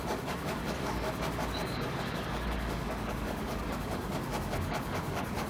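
Ballpoint pen scratching on paper in rapid, short, parallel strokes, lightly shading.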